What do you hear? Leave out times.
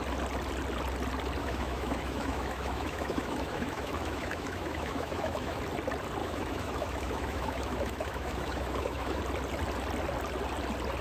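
Small shallow stream of snowmelt flowing over rocks past edges of ice, a steady even rush of running water with small trickles.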